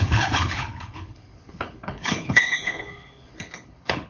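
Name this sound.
gas torch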